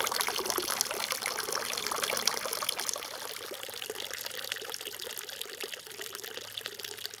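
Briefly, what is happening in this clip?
A thin jet of water splashing steadily into a stone fountain trough.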